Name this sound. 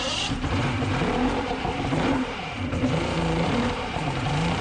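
outboard motor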